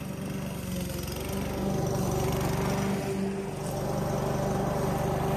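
Petrol walk-behind lawn mower running steadily while mowing grass, its engine hum growing louder about one and a half seconds in as it comes close.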